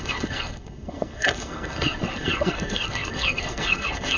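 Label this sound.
fishing reel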